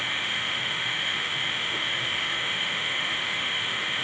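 Steady radio static hissing from a ghost box (spirit box), a radio scanner that sweeps continuously through stations.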